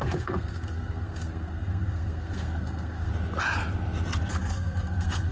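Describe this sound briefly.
Scattered clicks, knocks and a brief rustle from hands handling a plastic-sheathed cable loom and unscrewing a 3D-printed screw-in mount, over a steady low hum.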